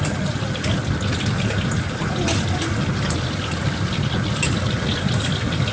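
Water boiling hard in a stainless-steel saucepan, a steady bubbling, with a few light clinks of a metal slotted ladle against the pot as red chilies blanch and are scooped out.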